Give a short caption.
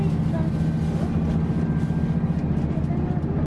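Diesel railcar heard from inside the passenger cabin while under way: a steady engine and running drone with scattered sharp clicks and knocks from the wheels and car body.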